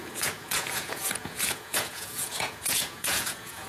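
A deck of tarot cards being shuffled in the hands: a run of short, irregularly spaced card flicks and snaps.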